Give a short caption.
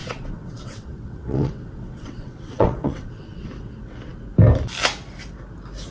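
A few short, sharp knocks and scrapes of objects being handled in a small room, several of them in close pairs.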